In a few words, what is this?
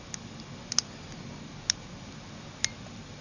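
lock pick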